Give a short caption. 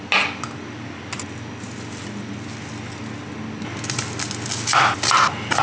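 Kitchen clatter of handling cookware and utensils.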